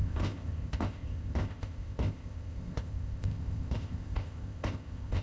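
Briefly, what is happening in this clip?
Road traffic rumbling steadily.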